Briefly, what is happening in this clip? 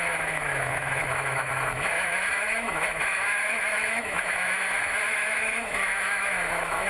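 Vortex 125cc two-stroke KZ2 gearbox kart engine at racing speed, heard from on board.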